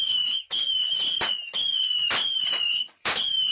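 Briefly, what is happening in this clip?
Fireworks going off in a small wooden room. First comes a quick string of firecracker bangs.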